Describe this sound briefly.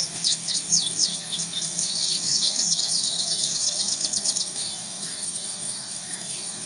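Outdoor nature ambience: a steady, high, fast insect trill throughout.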